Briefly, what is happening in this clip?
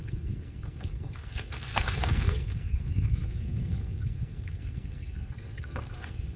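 Hands groping and sloshing in shallow muddy water.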